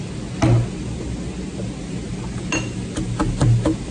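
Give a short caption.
A metal straw and spoon clinking against a glass jar.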